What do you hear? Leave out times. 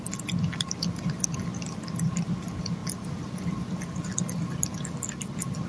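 Cat eating wet chicken pâté: faint, quick, wet chewing and lip-smacking clicks, irregular and continuous.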